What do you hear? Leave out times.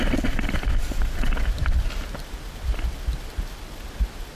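Footsteps and gear rustling as a player moves through dry grass and gets down into cover, with low rumble on the head-mounted camera's microphone.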